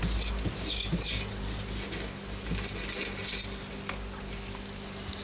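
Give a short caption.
Small steel balls clicking against the steel hammer of an impact driver's impact mechanism as they are fitted into it by hand: scattered light clicks.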